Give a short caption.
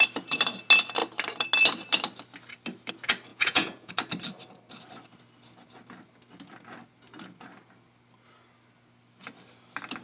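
Irregular metallic clanking and clinking as an aluminium AC receiver-drier tube is pulled from a lathe's three-jaw chuck, turned end for end and clamped back in the chuck jaws.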